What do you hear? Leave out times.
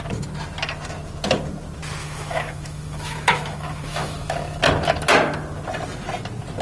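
Plastic wiring-harness plugs being pushed and wiggled into a dryer's motor control module: scattered light clicks and rattles.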